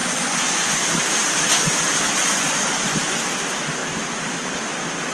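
Steady rush of water circulating through the aquarium tanks' plumbing and filtration, with a faint steady high whine over it, easing off slightly toward the end.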